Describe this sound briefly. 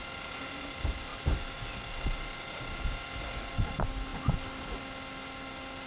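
Steady electrical hum from the webcam microphone.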